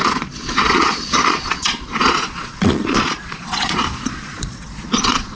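A person chewing food close to the microphone, with irregular crunches and a few sharp clicks about one and a half and two and a half seconds in.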